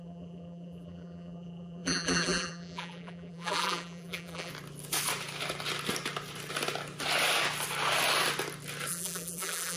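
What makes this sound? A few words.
hand mixer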